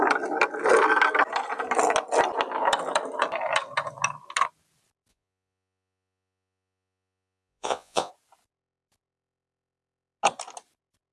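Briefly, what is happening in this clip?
A plastic marble rolling and rattling down plastic marble-run chutes.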